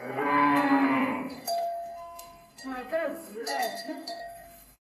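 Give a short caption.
Hungry cattle mooing.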